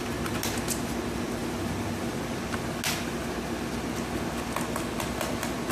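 Small sharp clicks and ticks from a Phillips screwdriver backing screws out of a laptop's plastic bottom case and the screws being handled, with a louder click about two and a half seconds in and a quick run of clicks around five seconds. A steady low hum sits underneath.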